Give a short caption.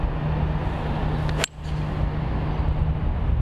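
A golfer's four iron striking a ball off the tee.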